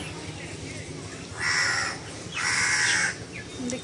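A crow cawing twice, two harsh calls about a second apart, over a low steady rumble.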